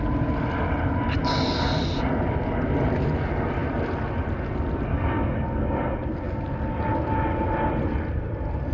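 A steady, distant engine drone with a faint wavering whine, over a low rumble of wind on the microphone. A brief hiss comes about one and a half seconds in.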